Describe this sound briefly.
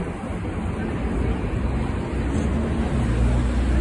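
A steady low engine rumble.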